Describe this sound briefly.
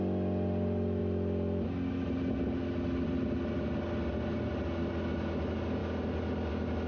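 Hyundai Genesis Coupe 2.0T's turbocharged four-cylinder engine running on a chassis dyno. A few quick revs come first.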